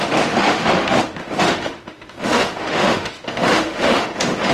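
Brown paper bag being shaken hard, the corn Chex snack mix and powdered sugar inside rustling and rattling in rhythmic shakes, roughly two to three a second, with a brief pause about two seconds in.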